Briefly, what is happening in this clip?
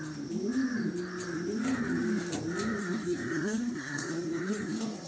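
Domestic fancy pigeons cooing: many overlapping low coos, each rising and falling in pitch, repeating steadily.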